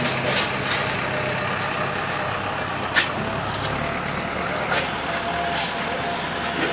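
A motor running steadily, a low even hum with a faint high whine over it, broken by a few sharp clicks.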